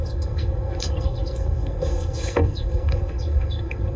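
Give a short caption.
A calico cat licking a Ciao Churu paste treat from a hand-held tube.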